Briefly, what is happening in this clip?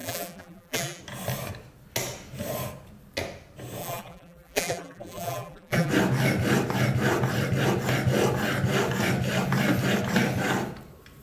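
A chisel's steel edge, clamped in a roller honing guide, scraping back and forth across a diamond sharpening stone while a secondary bevel is honed.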